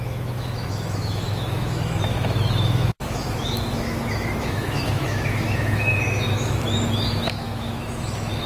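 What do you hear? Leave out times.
Woodland songbirds chirping and trilling, many short calls overlapping, over a steady low hum.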